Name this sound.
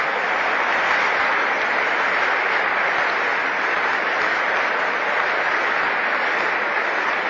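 audience applause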